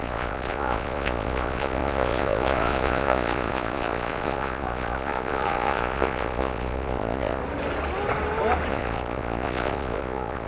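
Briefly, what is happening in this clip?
Background chatter of people's voices on and around a swimming pond.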